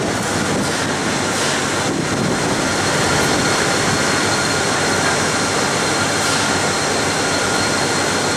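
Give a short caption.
BL class diesel-electric locomotive running while it shunts a rake of loaded grain hopper wagons.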